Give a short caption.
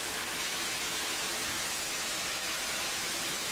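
Loud, steady rush of air through the hose of a Wieland industrial textile vacuum cleaner as it clears a pile of cotton fibres from the floor.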